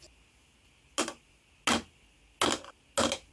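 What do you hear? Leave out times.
Small steel bayonet parts dropped one by one from tweezers into a black cup of liquid.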